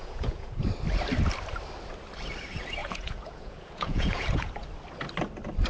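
Water slapping against the hull of a small fishing boat at sea, giving irregular low thumps, with wind on the microphone.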